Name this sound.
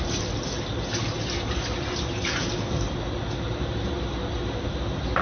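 water tap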